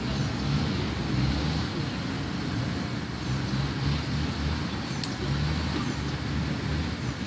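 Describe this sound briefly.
Low, uneven outdoor rumble.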